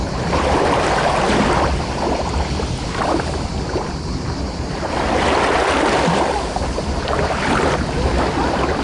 Troulos Beach, Skiathos, Greece - Troulos Bay Beach Skiathos Greece
Waves lapping around my feet. Quite a bit of wind noise but I was in a paradise. Tascam DR-40x
Αποκεντρωμένη Διοίκηση Θεσσαλίας - Στερεάς Ελλάδος, Ελλάς, 24 June, 15:30